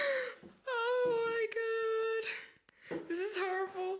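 A girl's high, drawn-out wordless wail, held on one pitch for over a second, then more voice sounds near the end, with a few short sharp clicks in the middle.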